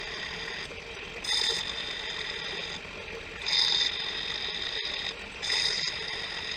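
Bench grinder running while a steel chisel is pressed against the wheel in three passes, each a gritty grating with high ringing tones lasting about a second, about two seconds apart. The grinder motor hums steadily between passes.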